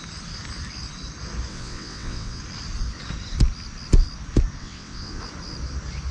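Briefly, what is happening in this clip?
Insects chirring steadily in a high, pulsing band.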